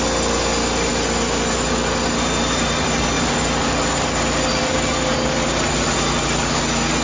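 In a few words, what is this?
sawmill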